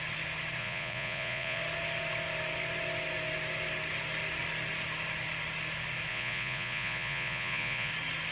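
Steady rush of fast-flowing stream water among rocks below a waterfall, with a faint steady low hum underneath.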